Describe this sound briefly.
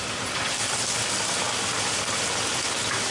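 Battered raw-banana and chilli bajji deep-frying in hot oil in a kadai: a steady, dense sizzle and crackle of the oil bubbling around the fritters.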